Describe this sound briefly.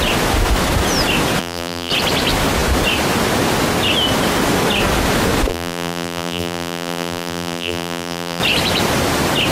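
A bird calling faintly.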